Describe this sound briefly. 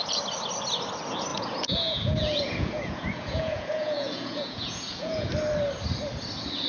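Garden birds singing and chirping, with a lower repeated call in runs through much of the time. The background noise changes abruptly several times.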